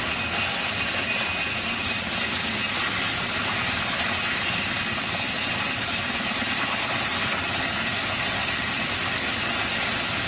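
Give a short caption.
Helicopter turbine running close by: a loud, steady engine noise with a high whine held throughout.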